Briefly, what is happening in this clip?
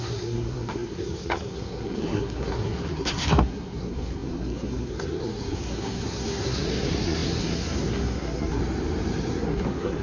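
A vehicle running with a steady low rumble.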